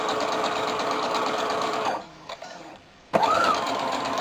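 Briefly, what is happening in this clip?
Brother SQ9000 computerized sewing machine sewing a long straight stitch to gather a fabric strip.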